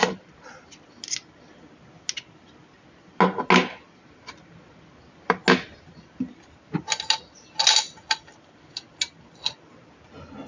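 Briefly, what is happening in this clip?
A ceiling fan motor's metal end cover and loose ball bearings being handled on a wooden table: irregular clicks and taps, with a few louder knocks scattered among them.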